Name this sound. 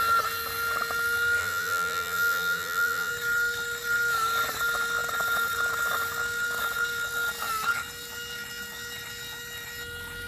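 toy mixer motor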